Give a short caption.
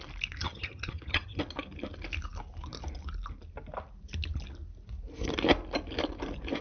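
Close-miked chewing of grilled beef intestines: a steady run of quick mouth clicks and smacks.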